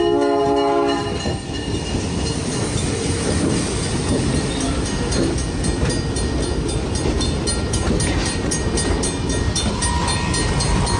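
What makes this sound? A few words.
train horn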